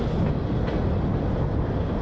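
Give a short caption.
Freight train rolling past at close range, a steady loud rumble of wheels and cars on the rails.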